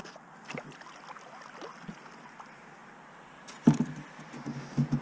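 Light paddle drips and splashes, then a sharp hollow knock on the kayak's hull about three and a half seconds in, followed by several lighter thumps as the kayak comes in to the bank beside a moored canoe.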